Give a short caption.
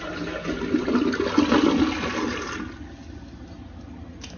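A two-piece tank toilet flushing.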